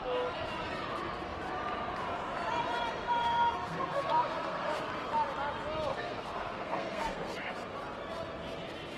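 Indistinct shouting from coaches and spectators around a kickboxing mat, echoing in a large sports hall, with a few sharp knocks from strikes landing.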